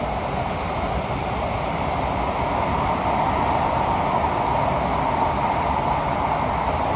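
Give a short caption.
Cabin noise inside a Kawasaki & CRRC Sifang CT251 metro train car while it runs along the line: a steady rumble and rush of the wheels on the rails.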